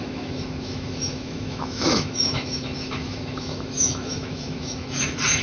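Dog barking faintly in the background: a few separate short barks, the loudest about five seconds in, over a steady low hum.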